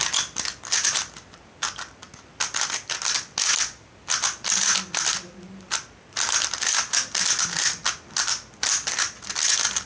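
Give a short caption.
A Moyu Weilong plastic 3x3 speedcube being turned fast during a timed solve: a rapid, irregular run of sharp clicks and clacks as the layers snap round.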